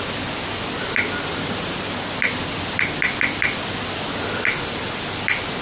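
Eight short touch-feedback clicks from an LG L40 smartphone as its stopwatch is started, lapped, stopped and reset: single clicks, then a quick run of four about a fifth of a second apart, then two more spaced out.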